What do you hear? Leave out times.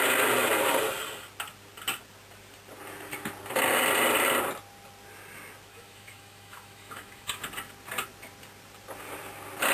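Lionel Burro crane's small electric motor and gearing whirring in three bursts.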